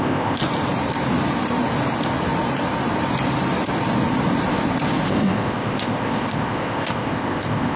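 A person chewing food close to the microphone, with small wet mouth clicks about twice a second, over a steady background hum.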